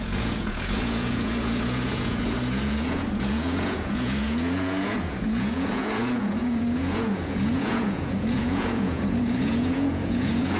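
Racing car engine revving, its pitch rising and falling again and again, with a steady rumble underneath.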